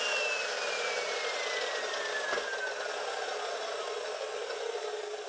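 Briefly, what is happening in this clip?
Evolution S380CPS 15-inch chop saw's carbide-tipped, low-RPM blade cutting through metal stock.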